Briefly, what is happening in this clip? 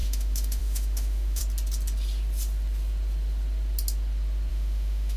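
Typing on a computer keyboard.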